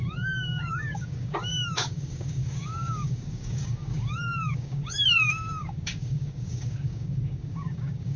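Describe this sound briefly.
Very young kittens mewing.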